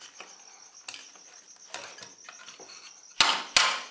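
A screwdriver scraping and prying at the plastic end panel and circuit board of a battery charger's finned aluminium case, with small clicks and rattles, then two sharp knocks close together about three seconds in.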